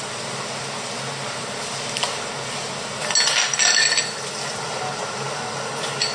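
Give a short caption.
Iced coffee drinks being made over a steady background hum.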